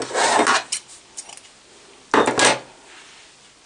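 Two short bursts of dry crackling and knocking, the second louder, as a bowl made of dried autumn leaves is handled.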